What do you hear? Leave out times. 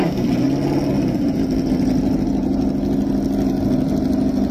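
Ferrari Dino 308 GT4 NART's V8 running steadily.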